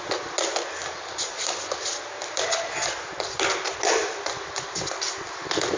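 A series of irregular sharp taps and knocks, about a dozen, the loudest about four seconds in.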